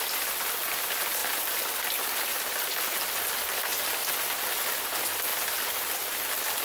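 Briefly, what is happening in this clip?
Steady rain, an even hiss with a sharper drop tick here and there.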